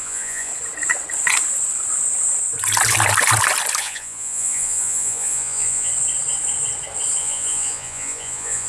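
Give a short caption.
Steady high-pitched insect buzz, with a few short splashes and rustles of a hand working in a small water-filled hole.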